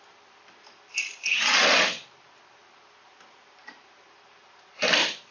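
Cordless impact wrench hammering on a 3G alternator's pulley nut in short bursts: one of about a second about half a second in, and another starting near the end.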